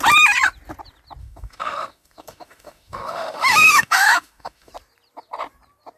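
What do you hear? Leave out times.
Chickens clucking and a rooster crowing.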